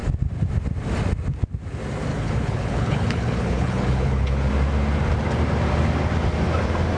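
Engine and road noise heard from inside a moving vehicle, a steady low drone, with wind buffeting the microphone.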